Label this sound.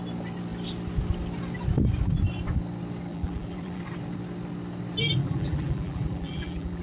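bird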